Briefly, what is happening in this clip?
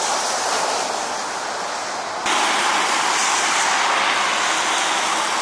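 Steady outdoor hiss in heavy wet snowfall.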